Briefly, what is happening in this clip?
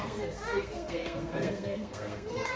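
Young children's high-pitched voices talking and calling out.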